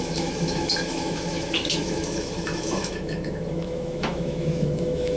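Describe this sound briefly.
Sensor tap on a train washroom sink.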